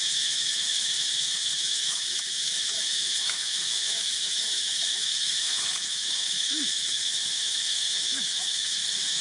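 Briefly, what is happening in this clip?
A steady, high-pitched buzzing insect chorus that holds level throughout, with a few faint short chirps beneath it.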